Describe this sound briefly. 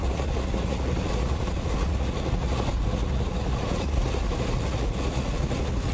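Passenger train running at speed, heard from inside the coach: a loud, steady rumble and rush of wheels on the rails and air.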